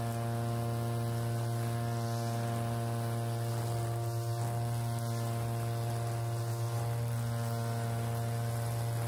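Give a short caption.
Backpack brush cutter's small engine running steadily at cutting speed, a constant droning hum with no revving up or down as the line cuts through long grass.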